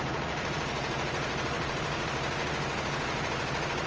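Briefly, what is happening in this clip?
Diesel engine of a concrete mixer-pump running steadily under load with a hard, rapid clatter while it drives the hydraulic rams that lift the machine's folding loading hopper.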